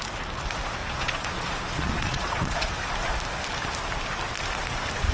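Hail and rain falling in a storm: a steady hiss of rain with many sharp ticks of hailstones striking all through.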